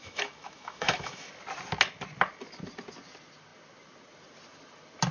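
Light clicks and taps as a small titanium framelock folding knife is handled and laid on a stainless steel kitchen scale. There are a few in quick succession over the first couple of seconds, then a lull, then one more sharp tap about five seconds in.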